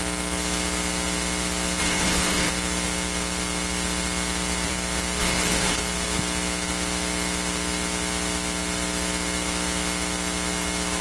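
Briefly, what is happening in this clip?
Steady electrical hum with hiss on an old videotape recording's sound track.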